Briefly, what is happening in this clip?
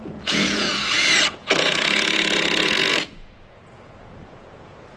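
Cordless drill driving screws into the wooden boards of a tractor counterweight box.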